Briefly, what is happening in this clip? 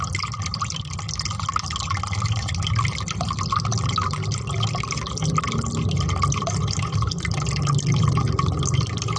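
Steady, even pattering of dripping water, a fine continuous crackle of many small drops.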